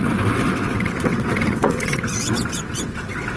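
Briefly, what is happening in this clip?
Degu giving short, very high-pitched squeaking calls, each a quick rise and fall in pitch. They come in four brief bouts.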